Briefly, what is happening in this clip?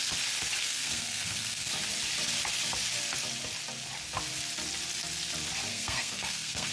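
Shrimp frying in butter, oil and minced garlic in a frying pan, sizzling steadily.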